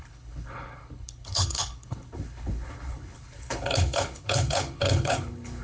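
Pull-chain switch of a Harbor Breeze Edenton ceiling fan being worked: a pair of sharp clicks, then a quick run of about six clicks with the chain rattling. Near the end the fan motor starts up with a steady low hum.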